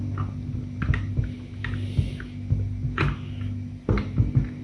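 Light clicks and knocks of plastic parts being handled and pushed into place on a Nerf Rival Roundhouse blaster, a sharper click about three seconds in.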